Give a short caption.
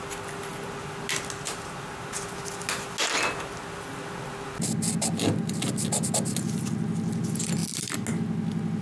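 Electric arc welding of a steel tube onto a steel plate: several short bursts of the arc as tack welds.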